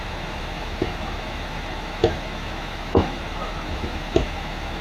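Computer mouse clicking five times, faint and spaced out, the loudest click about two-thirds of the way in, over near-silent room tone.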